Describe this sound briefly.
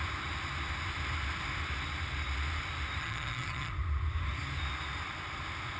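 Motorcycle riding along at road speed, heard from a bike-mounted camera: a steady rush of wind and road noise over the microphone with the engine running underneath, its pitch rising and falling gently.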